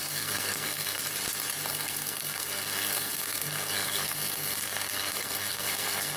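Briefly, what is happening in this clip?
Stick arc welding, DC electrode negative, from a transformer buzzbox welder run through a bridge rectifier: a steady crackling arc over a hum.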